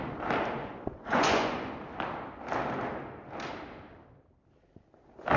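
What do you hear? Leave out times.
Large cloth flags being swung hard, about nine sharp swishes and snaps, each ringing on in the echo of a large hall.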